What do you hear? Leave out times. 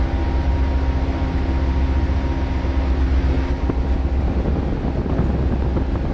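Steady low drone of running ship's machinery heard from inside the steel scrubber tower.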